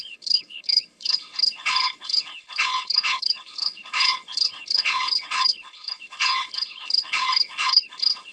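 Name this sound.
frogs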